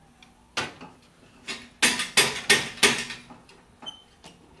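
Hammer striking metal: two separate knocks, then a quick run of about five loud blows, tapping for clearance while a Porsche 917 engine is worked out of its tube-frame chassis.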